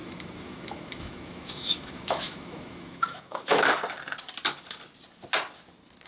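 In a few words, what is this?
plastic sheet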